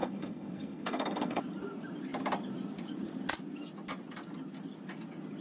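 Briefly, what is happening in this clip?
Nail gun firing nails into pine slats: dozens of sharp clacks, some single and some in quick runs of several shots.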